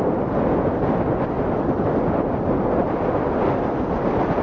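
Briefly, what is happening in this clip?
Wind rushing over the microphone of a camera mounted on a hang glider in flight.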